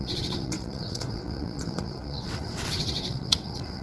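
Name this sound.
crab shell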